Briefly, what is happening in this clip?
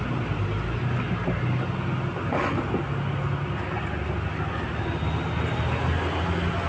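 Steady background rumble and hiss with a shifting low drone, like machinery or traffic, and three sharp clicks spread through, from the wiring, plug and switches of a bulb test circuit being handled.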